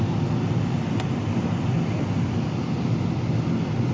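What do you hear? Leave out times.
Steady drone of a Boeing 777-300ER airliner heard inside the cabin during descent: engine and airflow noise, low and even, with no change in level.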